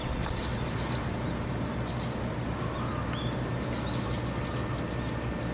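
Small birds chirping, many short high notes in quick repeated runs, over a steady low background rumble.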